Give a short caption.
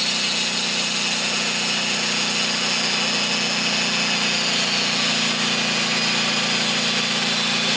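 Sawmill running steadily through a long cut in a pin oak log, its engine note even throughout.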